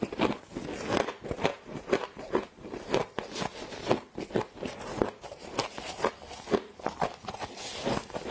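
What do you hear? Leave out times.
Close-miked biting, crunching and chewing of mouthfuls of packed freezer frost, a dense run of crisp crackles.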